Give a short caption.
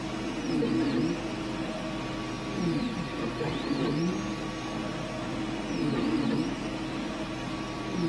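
A DIY 3D printer printing, running quietly. Its stepper motors whine in pitches that rise, hold and fall in repeating sweeps as the print head speeds up, slows and reverses, over a steady hum from its fans.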